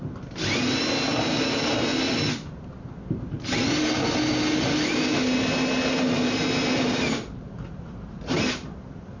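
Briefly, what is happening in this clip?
Cordless drill boring 3/16-inch shelf-pin holes into plywood through a drilled guide board.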